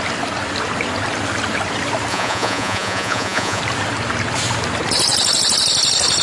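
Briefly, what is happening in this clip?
Cililin Sumatra songbird singing.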